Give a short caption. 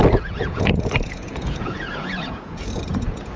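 Spinning reel being wound under load as a fish is fought on the rod, a mechanical winding and clicking.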